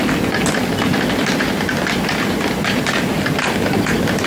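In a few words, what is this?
rain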